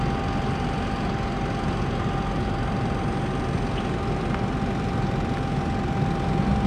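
Steady machine drone on an airport apron: a constant mid-pitched whine over an even rushing rumble, with no change in pitch or level.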